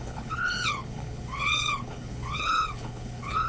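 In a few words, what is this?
animal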